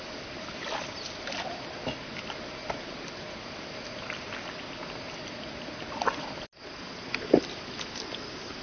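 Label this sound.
water splashing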